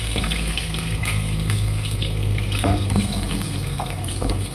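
Hot oil sizzling steadily in a frying pan as whole stuffed potatoes are browned, only to colour them and not to cook them through. A few light knocks break in, as the potatoes are lifted out with tongs.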